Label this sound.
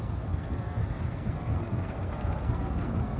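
stone crusher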